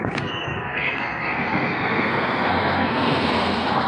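Steady wind blowing across the microphone outdoors, with a few faint short bird chirps in the first second or so.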